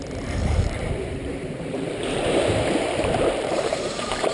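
Wind on the microphone and small waves lapping at the water's edge, an even wash of noise, with one short knock about four seconds in.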